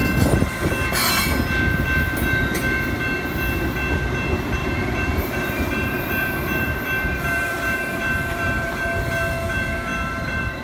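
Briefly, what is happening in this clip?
Metra bilevel commuter train rolling past, with rumbling wheels on the rails, while a grade-crossing warning bell keeps ringing.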